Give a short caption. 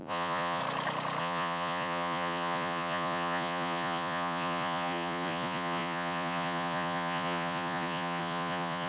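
Kubota B7001 compact diesel tractor engine running steadily under load as it hauls the hoist cable.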